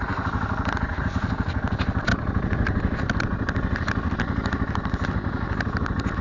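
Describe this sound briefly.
Motorcycle engine running under way, mixed with heavy wind rush on a bike-mounted camera's microphone and scattered sharp clicks.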